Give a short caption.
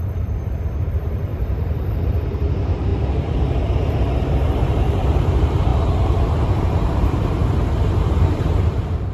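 A set of Finnish Dv12 diesel locomotives rolling along the yard tracks: a low engine and rolling rumble that builds in loudness, with regular clicking of wheels over rail joints.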